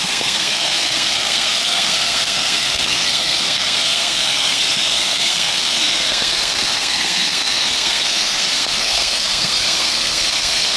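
Small waterfall spilling in thin streams over rocks into a pool below: a steady splashing hiss of falling water.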